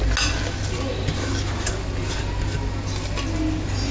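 A single light clink about half a second in as the steel bowl touches the pressure cooker pot, then faint soft patter of chopped onion and tomato dropping into the pot by hand.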